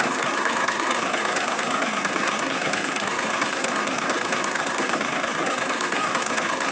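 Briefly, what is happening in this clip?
An engine idling steadily, with an even hum that does not change.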